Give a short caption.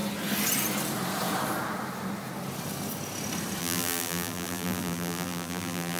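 Road noise of a car driving along a city street, heard from inside the cabin: a steady low engine and tyre rumble.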